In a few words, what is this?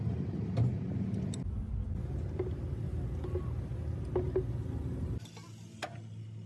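sledgehammer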